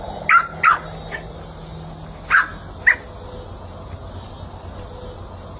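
French bulldog puppy giving short, high-pitched yaps, four in all in two quick pairs.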